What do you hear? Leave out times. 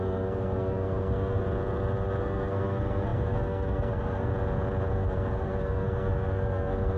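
Motorcycle engine running under way.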